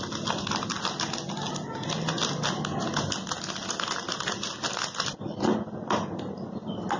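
A foil-plastic Maggi masala sachet crinkling as it is torn and shaken out over a bowl, a rapid run of crackles lasting about five seconds. Near the end, a few separate clicks of a steel spoon against the steel bowl.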